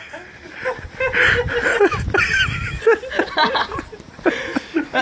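People laughing and chuckling in short bursts.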